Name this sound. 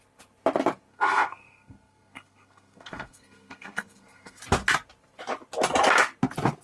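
water tap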